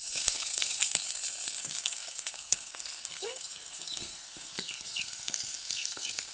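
Sliced onions hitting hot oil in a kadhai: a sudden sizzle starts a moment in and carries on as a steady crackling fry.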